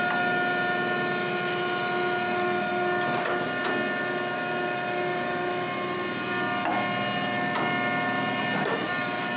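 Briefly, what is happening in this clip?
Mattison surface grinder running with its table traversing: a steady hum of many tones from the machine.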